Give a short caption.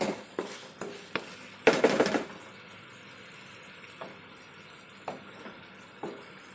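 Spatula stirring pork adobo in a non-stick wok.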